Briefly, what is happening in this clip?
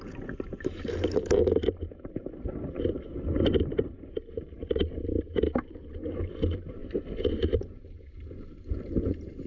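Muffled underwater sound of sea water washing and gurgling around a submerged camera as it moves over the seabed.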